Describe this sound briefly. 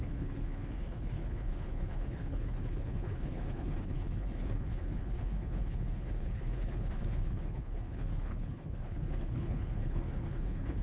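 Tour vehicle driving fast on a gravel road: a loud, steady rush of wind buffeting the microphone over the engine drone and tyre rumble.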